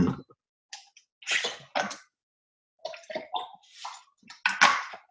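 A brief vocal sound at the start, then scattered short rustles and knocks of things being handled, cut in and out by a video call's noise suppression.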